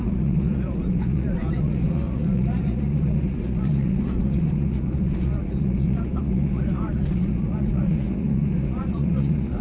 Ji'an Township, Hualien County - Noise inside the train
Noise inside the train, Train voice message broadcasting, Dialogue between tourists, Mobile voice, Binaural recordings, Zoom H4n+ Soundman OKM II
Hualien County, Taiwan, 15 January